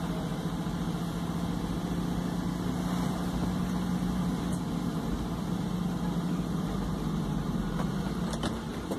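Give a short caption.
Car engine and road noise heard from inside the cabin while driving slowly through town streets: a steady low hum under an even rumble.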